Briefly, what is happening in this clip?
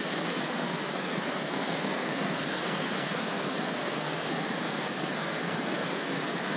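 River whitewater rushing steadily as a kayak runs a rapid.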